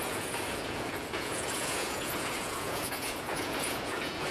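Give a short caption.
Freight train cars rolling past: a steady clatter and rumble of steel wheels over the rails.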